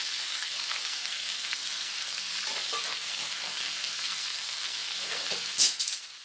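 Breaded chicken cordon bleu deep-frying in hot oil: a steady sizzling hiss with fine crackles. About five and a half seconds in there is a short, much louder burst of noise, after which the sound drops briefly.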